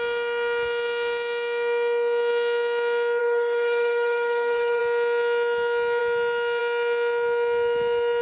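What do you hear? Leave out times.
Sentry 10V electromechanical outdoor warning siren sounding its weekly test: having wound up to full speed, it holds one steady, loud tone with slight swells in level.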